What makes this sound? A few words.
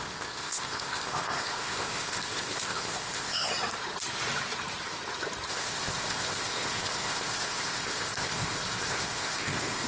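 water feature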